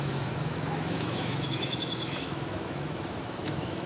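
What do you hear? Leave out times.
Outdoor background noise.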